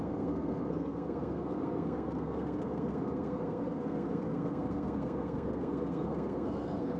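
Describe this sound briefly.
Steady cabin noise of an Airbus A320-family airliner in cruise, heard from a window seat over the wing: jet engine and airflow noise as an even, unchanging hum and rush.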